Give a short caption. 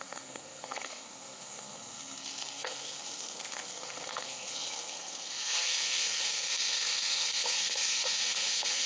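Raw pork sausage frying in a hot cast-iron Dutch oven.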